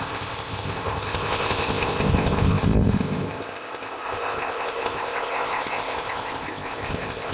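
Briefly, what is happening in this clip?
1996 Ford F-250's 7.3-litre Powerstroke turbo-diesel V8 idling steadily.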